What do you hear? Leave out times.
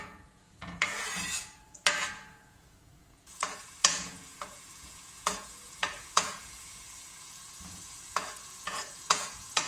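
Diced onions frying in oil in a stainless steel pot.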